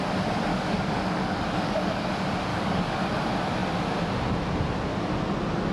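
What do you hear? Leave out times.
Steady running noise of a ferry heard from its open deck: an even rushing sound with a low hum beneath it.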